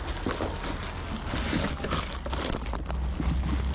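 Plastic wrapping crinkling and cardboard packaging rustling as a security camera is pulled out of its box, a string of irregular crackles and clicks over a steady low rumble.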